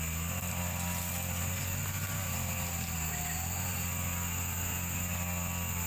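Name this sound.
hum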